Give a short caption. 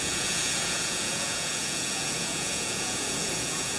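Steam locomotive 3801, a streamlined NSW 38 class Pacific, letting off a loud, steady hiss of steam.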